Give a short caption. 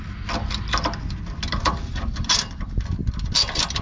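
Evil Energy stainless steel exhaust band clamp and its bolt clinking and scraping against each other and the exhaust pipe as they are fitted by hand.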